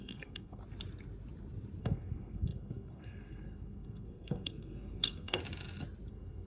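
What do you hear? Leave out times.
Small plastic building bricks being handled and pressed together on the model: scattered faint clicks and taps.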